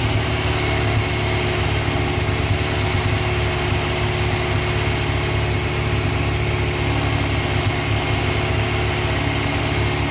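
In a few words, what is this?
car engine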